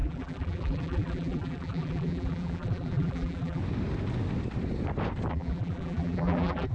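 Wind rushing over a helmet-mounted camera's microphone as a downhill mountain bike descends at speed, with a few sharp knocks around five seconds in and again near the end.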